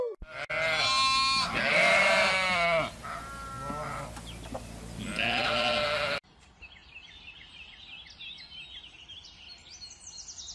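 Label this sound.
sheep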